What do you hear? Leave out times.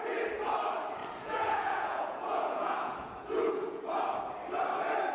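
Step team stomping and clapping in rhythm while shouting in unison, over a cheering audience.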